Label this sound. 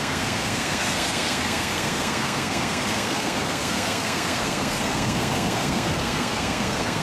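rain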